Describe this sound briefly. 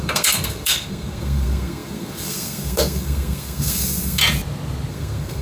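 Kitchen clatter.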